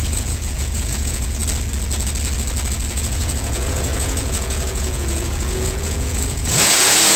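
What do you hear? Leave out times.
Drag race car's engine running steadily at a very loud, deep idle, heard from inside the cockpit.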